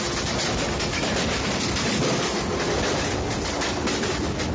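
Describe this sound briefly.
Two Indian Railways passenger trains running side by side, heard from an open coach doorway.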